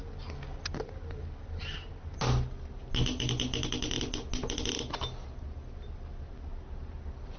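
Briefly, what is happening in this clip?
Steel screwdriver tip scraping and clicking against a rusty knurled nut and the steel nose of an old air stapler, in several short bursts of rapid scratchy clicks.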